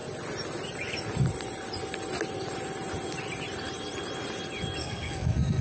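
Steady high-pitched insect buzz at a riverbank. A sharp click comes about two and a half seconds in, and low rumbling bumps come a little past one second and again near the end.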